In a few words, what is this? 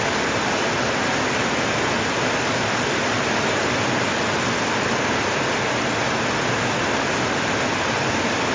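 rain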